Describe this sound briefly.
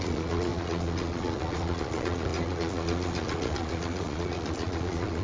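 Combine harvester working in standing rice: its engine runs steadily under load, with a fast, even clatter from the cutting header and threshing machinery.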